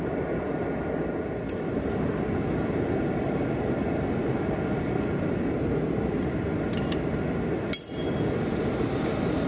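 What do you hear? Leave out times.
A steady rushing from the running forge.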